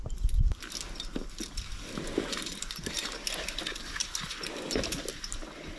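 Footsteps on rocky ground and loose stones, with irregular small clicks and knocks of boots and stones underfoot. There is a low rumble in the first second.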